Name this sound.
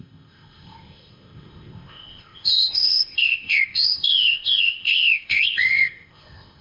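magpie-robin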